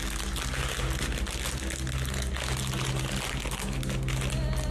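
Plastic wrapper of a packaged chocolate snack cake being torn open and peeled off by hand, crinkling densely and irregularly throughout.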